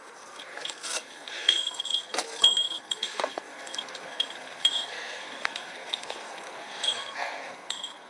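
Road bicycle coasting and slowing: freewheel ticking, with short high squeaks and clicks over road and wind noise.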